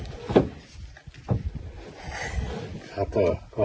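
A few faint knocks and low rumbling from a hand crank winding down a caravan's corner steady leg, with a voice speaking briefly near the end.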